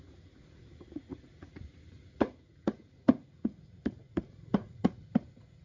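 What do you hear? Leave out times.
Sharp knocks of tools or hard parts during work on the motorcycle.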